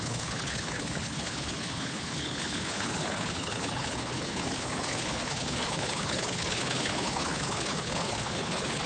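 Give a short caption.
A large group of motorcycles, mostly big touring and cruiser bikes, running at low speed as they ride past one after another. Their engines make a loud, steady, low-pitched drone with no break.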